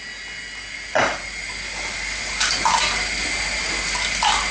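A sharp metal clink from a stainless steel pot lid about a second in. Then cubed raw potatoes drop into a pot of water with small plops and splashes, a couple of seconds in and again near the end.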